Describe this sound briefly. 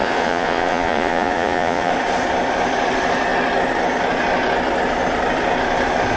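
Steady diesel-truck idle from a radio-controlled model truck's engine-sound unit, running evenly without change.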